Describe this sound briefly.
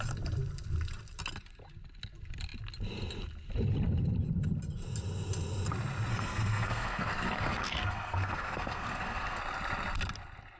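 Scuba regulator breathing underwater.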